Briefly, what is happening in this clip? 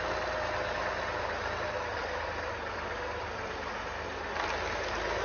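Off-road truck engine running steadily.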